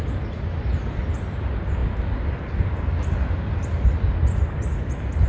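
Wind buffeting the microphone over a steady outdoor hiss, with birds chirping again and again in short, high notes.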